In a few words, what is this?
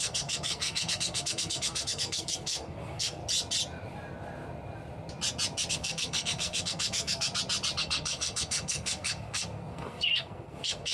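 budgerigar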